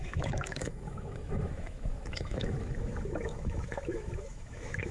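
River water splashing and gurgling around a swimmer's camera as it moves at the surface and under water, with irregular knocks and splashes.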